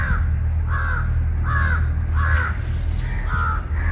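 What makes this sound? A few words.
crow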